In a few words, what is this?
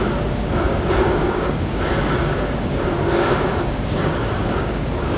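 breathing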